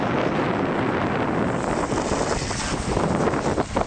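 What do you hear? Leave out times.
Outdoor wind buffeting the microphone as a steady, rumbling roar.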